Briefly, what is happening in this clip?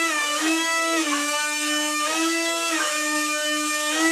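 Small electric motors driving the propellers of a styrofoam-tray RC airboat, whining as they spin up, running steadily with shifts in pitch.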